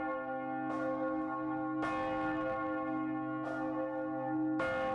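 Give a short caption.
Several large swinging church bells of St. Catherine's Church, Gdańsk, ringing together close up in the belfry.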